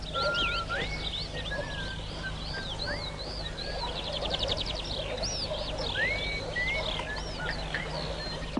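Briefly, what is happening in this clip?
Several birds singing and chirping: many short rising and falling whistles and quick trills, over a faint steady low hum of the soundtrack.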